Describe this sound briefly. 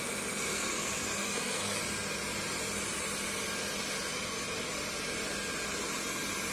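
Xiaomi robot vacuum cleaner running steadily, its suction fan making an even whirring noise with a faint high whine, as it drives among chair legs.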